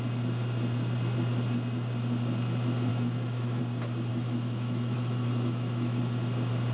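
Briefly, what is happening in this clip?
Steady low machine hum from running shop equipment.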